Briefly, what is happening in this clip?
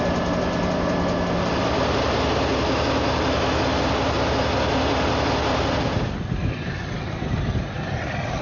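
1968 Mitsubishi-built Dj class diesel-electric locomotive: first its engine running steadily as heard from inside the cab.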